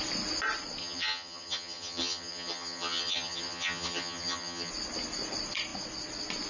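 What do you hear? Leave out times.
Metal fork and spoon clicking and scraping against a stainless steel tray, about ten sharp clinks spread unevenly through, over a steady high insect chirring.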